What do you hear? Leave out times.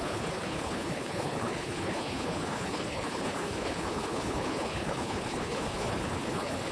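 Fast mountain stream rushing over rocks.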